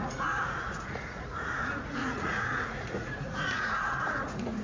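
Crows cawing: a run of harsh caws, each about half a second to a second long, coming one after another.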